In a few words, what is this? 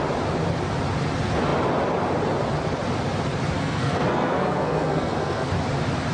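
gunshot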